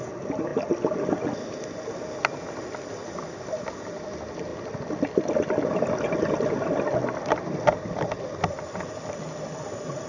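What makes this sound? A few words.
scuba bubbles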